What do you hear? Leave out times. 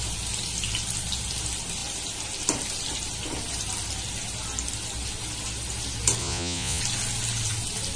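Chicken pieces deep-frying in hot oil in an iron kadai: a steady crackling sizzle with a low rumble underneath. A few sharp clicks come as a wire skimmer stirs the pieces against the pan.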